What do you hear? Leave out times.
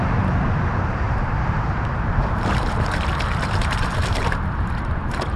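Water sloshing and trickling around a keepnet full of crucian carp.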